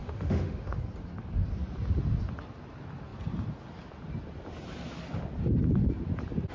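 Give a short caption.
Wind buffeting the microphone over city street noise.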